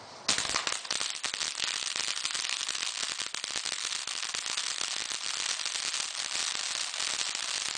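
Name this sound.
firework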